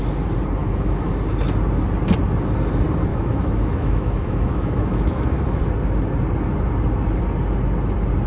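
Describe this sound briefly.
Steady engine and tyre noise of a moving car heard from inside its cabin, with a couple of faint ticks.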